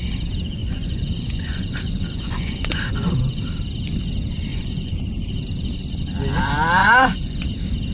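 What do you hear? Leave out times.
Crickets chirping steadily over a low rumble.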